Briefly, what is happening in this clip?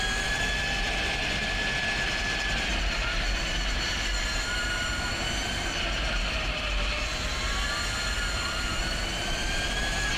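Electric go-kart motor whining while racing, its pitch rising and falling with speed through the corners, over a steady low rumble of wind and tyres on the onboard microphone.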